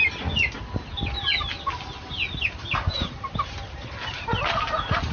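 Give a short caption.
Caged domestic chickens clucking and calling.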